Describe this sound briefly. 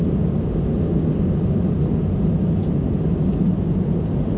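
Steady cabin noise inside an Airbus A320 on approach: engine drone and the rush of air past the fuselage.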